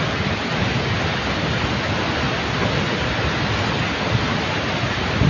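A large waterfall's steady, even rush of falling water.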